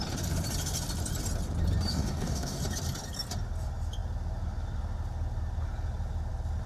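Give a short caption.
Military vehicles driving on dirt: first a tracked armoured personnel carrier passes close, its engine and tracks making loud, rough noise.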